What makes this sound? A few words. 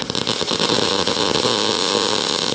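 welder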